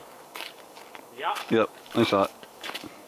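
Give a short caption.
Footsteps in wet snow: scattered, irregular soft crunches over a faint steady background.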